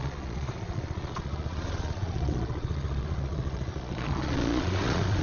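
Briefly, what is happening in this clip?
Honda ATC 250SX three-wheeler's single-cylinder four-stroke engine running while being ridden over dirt, its pitch rising and falling with the throttle.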